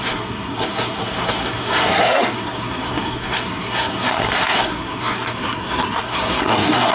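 Zipper of a Fjällräven Kanken sling being drawn closed over a packed bag, in three short pulls a couple of seconds apart, with light fabric rustling between them.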